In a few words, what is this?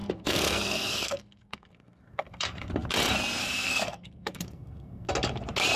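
impact wrench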